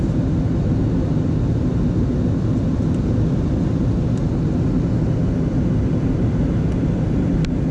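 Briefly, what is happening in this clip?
Steady cabin noise of a Boeing 737-800 in flight, heard inside the cabin at a window seat: the low rumble of its CFM56 engines mixed with airflow over the fuselage.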